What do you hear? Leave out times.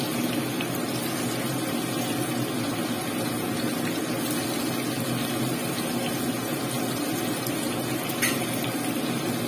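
Battered chicken pieces deep-frying in hot oil, a steady bubbling sizzle.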